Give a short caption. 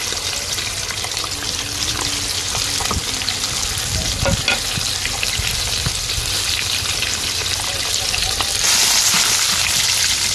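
Gram-flour-battered fish pieces deep-frying in hot oil in a steel wok: a steady crackling sizzle as a wooden spatula turns them.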